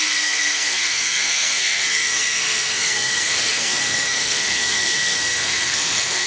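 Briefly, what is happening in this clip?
Angle grinder with a cut-off disc cutting through a stainless steel tube: a loud, steady, high grinding hiss that does not let up.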